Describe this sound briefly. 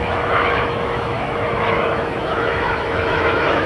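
Embraer Phenom 300 business jet on landing approach: the steady rush of its twin turbofan engines, with a whine that slowly falls in pitch.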